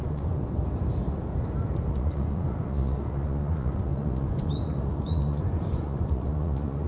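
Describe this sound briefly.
Outdoor nature ambience: small birds chirping in short clusters of high, quick notes over a steady low background noise.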